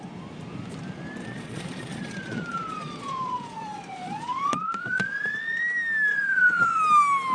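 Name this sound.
siren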